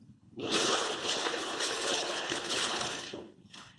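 A heap of small hard plastic building blocks clattering and scattering across a tabletop: a dense rattle for about three seconds, then a short, smaller rattle just before the end.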